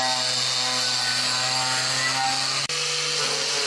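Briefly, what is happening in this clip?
Electric angle grinder with an abrasive disc running and grinding against wood. Its motor whine drops in pitch each time it bears down and picks up again as the load eases.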